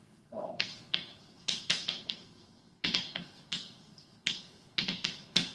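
Chalk writing on a blackboard: a quick series of short taps and scrapes as letters are stroked on, about two or three a second.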